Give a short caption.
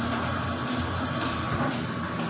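A kitchen fan running steadily, a smooth whir with a faint steady hum tone.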